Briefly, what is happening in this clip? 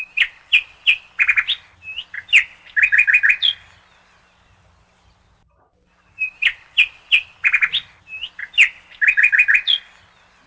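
Bird-like chirping.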